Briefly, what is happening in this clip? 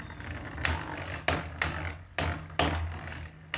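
Two Metal Fight Beyblades, Flash Sagittario attacking Phantom Orion, spinning in a plastic stadium: a steady whirring hum.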